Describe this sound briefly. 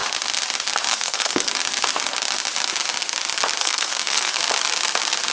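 Ground fountain firework spraying sparks.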